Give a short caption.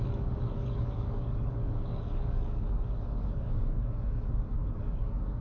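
Nissan Kicks 1.6 with CVT being driven: a steady low rumble of engine and road noise with no sudden events.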